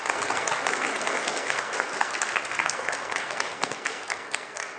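Audience applauding at the end of a talk, dense clapping that thins out near the end.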